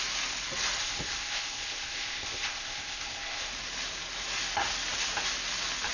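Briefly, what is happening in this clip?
Egg fried rice sizzling in a frying pan while a wooden spatula stirs and scrapes it.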